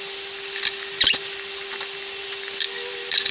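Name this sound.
teaspoon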